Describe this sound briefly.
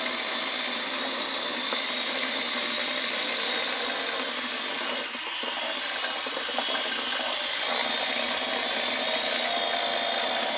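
Toy quadcopter drone's four small electric motors and propellers spinning on the ground with a steady high whine.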